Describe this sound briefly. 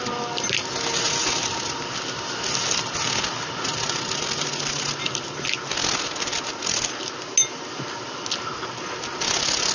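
Toothbrush bristles scrubbing small plastic puzzle pieces in soapy water, in stretches of brushing with short pauses between. Small plastic clicks as the pieces knock against each other and the bowl.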